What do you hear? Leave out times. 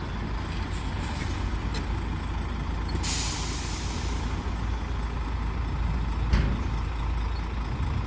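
Heavy diesel engine running at steady revs.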